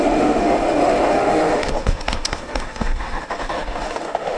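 Steady rushing noise of wind and rolling movement picked up by a camera on a husky's harness. About two seconds in it breaks into scattered sharp clicks and knocks, then settles to a softer rush.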